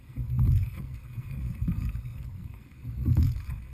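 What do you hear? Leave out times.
Sculling strokes in an open-water rowing boat.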